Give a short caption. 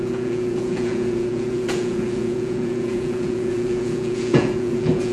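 A steady low hum with a few sharp clicks of pool balls knocking.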